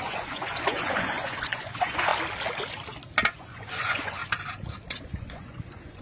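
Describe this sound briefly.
Shallow water sloshing and trickling around people wading waist-deep.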